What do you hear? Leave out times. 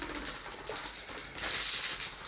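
Child's plastic tricycle rolling over a tiled floor, its plastic wheels and frame rattling and clicking.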